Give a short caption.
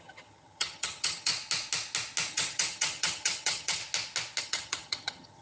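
Small engraving hammer tapping a hand graver as it cuts a scroll into a metal plate (hammer-and-chisel engraving).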